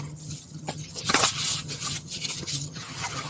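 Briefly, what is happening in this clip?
Hands squeezing, crumbling and raking through loose baking soda powder, making soft crunchy, squeaky scrunches in short repeated bursts, with an occasional sharper click.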